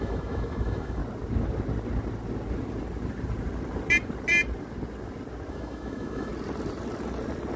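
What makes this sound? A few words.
vehicle horn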